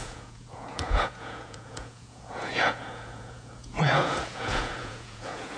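A person breathing audibly, with a few sharp breaths; the loudest comes about three and a half seconds in. Underneath is a faint steady low hum that stops at about the same time.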